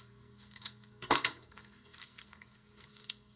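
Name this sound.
scissors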